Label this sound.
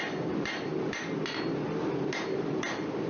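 hammer on anvil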